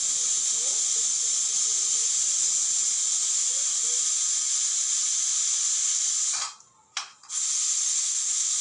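Steam hissing loudly and steadily out of a pressure cooker's vent as the pressure is let off after cooking. It cuts out for about a second near the end, with one short spurt in the gap, then hisses again.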